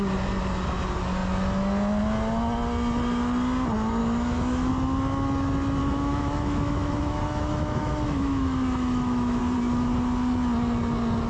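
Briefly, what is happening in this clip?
BMW S1000RR's inline-four engine heard onboard at track pace, its pitch climbing under acceleration and falling away into corners, over steady wind rush.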